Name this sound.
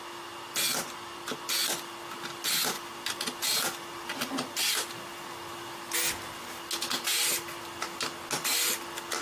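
electric screwdriver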